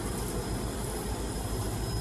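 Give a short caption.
GBRf Class 60 diesel freight locomotive passing at low speed, its eight-cylinder engine running.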